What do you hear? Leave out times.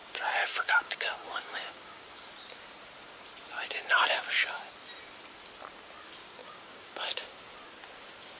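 A man whispering close to the microphone in several short bursts, with quiet gaps between them.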